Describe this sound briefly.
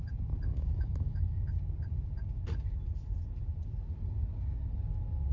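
Car running.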